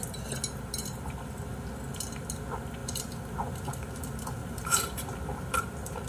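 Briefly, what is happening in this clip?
A person drinking from a small glass.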